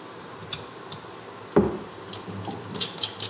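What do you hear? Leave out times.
Tap water running steadily into a utility sink while a knife scrapes and picks gristle off a boiled bear skull, making many short sharp scraping clicks.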